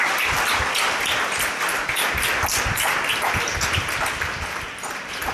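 A small group of people clapping, several claps a second, thinning out and dying away toward the end.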